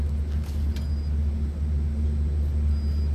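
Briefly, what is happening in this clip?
Steady low rumble of running machinery.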